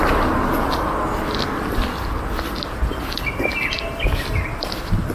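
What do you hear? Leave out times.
Footsteps of a person walking on concrete paving blocks: irregular light steps and clicks over a low steady rumble.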